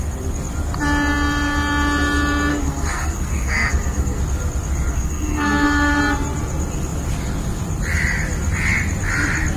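Indian Railways locomotive horn on an approaching express running through the station: a long steady blast of about two seconds, then a short one a few seconds later.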